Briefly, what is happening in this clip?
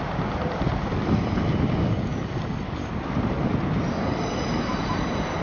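Propeller engines of two Boeing Stearman biplanes and a de Havilland Chipmunk droning steadily overhead in formation, a continuous rumble.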